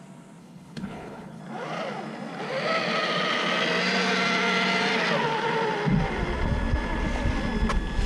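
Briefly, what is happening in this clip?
Traxxas TRX-4 Bronco RC crawler driving on sand.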